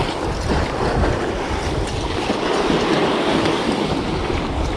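Sea surf washing and breaking against rocks, a steady rushing noise, with wind buffeting the microphone.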